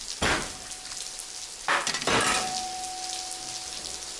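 Sharp knocks of metal kitchenware being struck, three in all. The last, about two seconds in, leaves a steady metallic ring that slowly fades.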